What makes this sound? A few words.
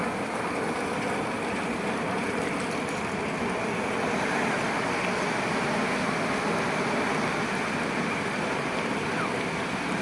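ocean surf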